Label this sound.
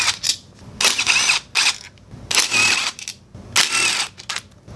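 cordless driver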